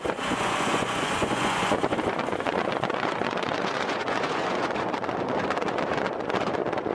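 Steady wind and road noise at highway speed, heard from a moving car, with wind rushing over the microphone.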